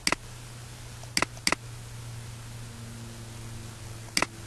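Computer mouse button clicking four times: once at the start, a quick pair about one and a half seconds in, and once more near the end, over a faint low hum.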